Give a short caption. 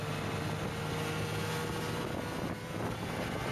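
Snowmobile engine running at trail speed. Its note slowly climbs and drops back several times as the throttle changes.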